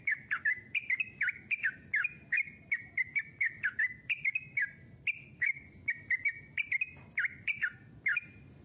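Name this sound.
bulbul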